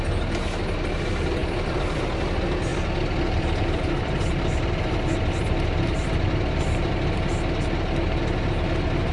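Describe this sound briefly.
Scania R truck's diesel engine idling steadily, heard from inside the cab.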